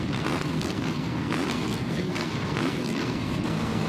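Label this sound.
motorcycle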